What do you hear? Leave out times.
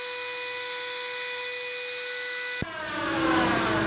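Woodworking shop machines running: a steady high mechanical whine.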